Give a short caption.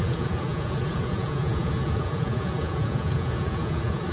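Portable gas stove burner running under chicken wings on a wire grill: a steady low rumble, with a few faint crackles of fat.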